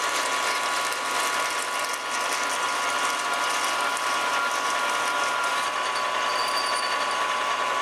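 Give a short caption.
Metal lathe running while a twist drill in its chuck bores into a spinning metal shaft: a steady machine whine over a dense, high cutting hiss, with chips curling off the bit.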